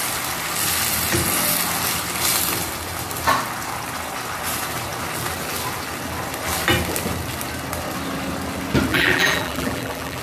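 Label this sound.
frying food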